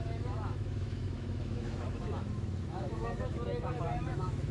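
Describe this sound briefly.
A steady low engine rumble, like nearby motor traffic, runs throughout, with scattered snatches of voices over it.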